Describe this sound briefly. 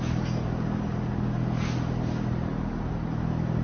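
Steady low machine hum with an even haze of noise.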